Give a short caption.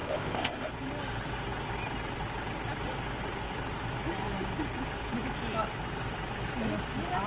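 Safari vehicle's engine idling steadily, a low hum.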